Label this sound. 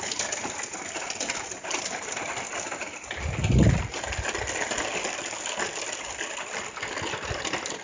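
rain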